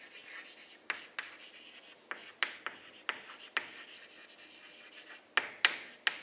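Chalk writing on a chalkboard: a faint scratching as the letters are drawn, broken by about ten sharp taps of the chalk striking the board, several close together near the end.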